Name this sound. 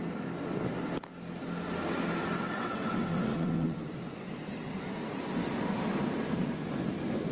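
steam locomotive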